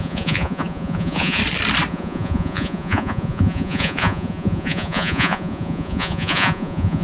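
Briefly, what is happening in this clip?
Thin Bible pages being leafed through and handled: faint scattered rustles and light clicks, with a few louder swishes.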